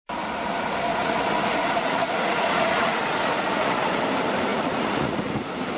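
Freight train of container wagons passing close at speed, a steady loud rumble and rush of wheels and wagons. The sound cuts in suddenly at the start.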